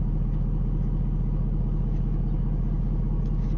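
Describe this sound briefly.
Tow vehicle's engine idling steadily with a fine, even beat.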